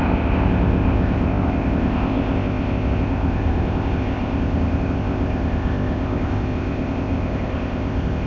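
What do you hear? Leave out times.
Kawasaki Brute Force 750 ATV's V-twin engine, newly rebuilt, running as the quad drives and plows snow. The engine pitch rises and falls with the throttle.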